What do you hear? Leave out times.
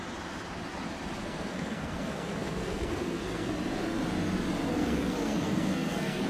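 Class 19D steam locomotive hauling a train, approaching and passing close by, its running noise building steadily louder.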